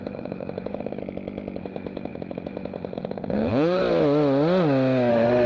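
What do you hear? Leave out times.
Holzfforma G366 two-stroke chainsaw, a copy of the Stihl MS361 with its top revs raised to Stihl level. It idles.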